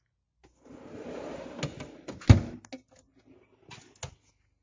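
Metal tool chest drawer rolling open on its slides, a rushing rumble for about a second and a half, then one sharp knock as it reaches its stop, followed by a few light clicks of tools shifting.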